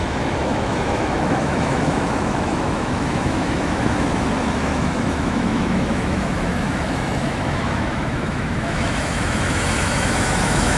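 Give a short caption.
Road traffic noise as Fiat Ducato ambulances drive past with no siren running, only their lights.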